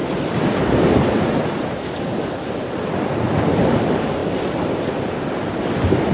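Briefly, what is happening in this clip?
Ocean waves breaking and surf churning right around a camera held at water level, with wind on the microphone.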